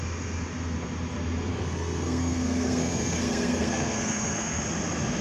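Hunter railcar diesel multiple unit pulling away and passing close by: a steady diesel engine drone with a low hum and a rushing noise, growing louder toward the middle and holding there.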